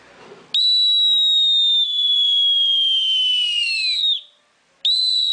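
Totocuic bird-call whistle blown in two long, high whistles imitating a sparrowhawk (gavilán) that has spotted its prey. Each starts sharply and slowly falls in pitch, sliding down at the end; the second begins about a second after the first stops.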